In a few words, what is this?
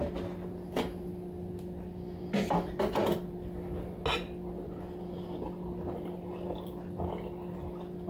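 pouring liquid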